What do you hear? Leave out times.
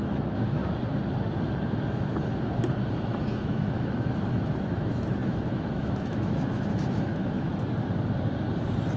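Steady running noise of a Tokaido Shinkansen train travelling at speed, heard inside the passenger cabin, with a few faint ticks.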